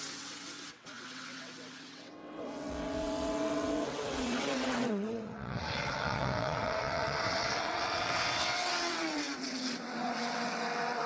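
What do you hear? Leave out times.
Race car engines at full throttle on a hillclimb course, the engine note climbing through the revs and dropping sharply several times as gears change.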